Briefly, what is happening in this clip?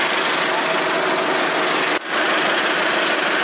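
Steady machine noise from a running snack-food extrusion line: the extruder and line machinery working, with faint steady tones through the noise.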